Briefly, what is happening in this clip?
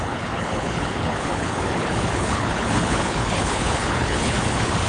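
Pacific steam locomotives 824 and 850 running past with their train.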